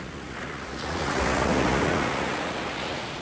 Soirée. Vagues calmes pendant la marée haute. Micros à même le sable.
Evening. Peacefull waves during the high tide. Closer.
April 2019.